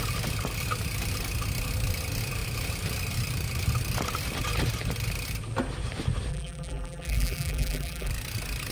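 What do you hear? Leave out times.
Bicycle rolling over a bumpy dirt track: a steady low rumble of tyres on dirt, with frequent short rattles and knocks as the bike jolts over bumps.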